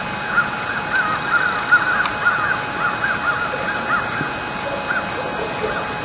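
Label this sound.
bird flock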